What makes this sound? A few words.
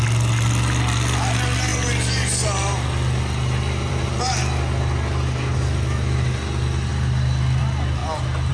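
monster truck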